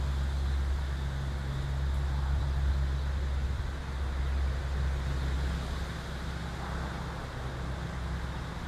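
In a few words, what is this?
machine hum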